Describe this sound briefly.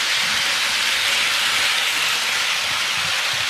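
Rapido HO scale GO Transit model train (F59PH locomotive with bilevel coaches) running along the track, its wheels and motor making a steady rushing rolling noise with a low uneven rumble underneath.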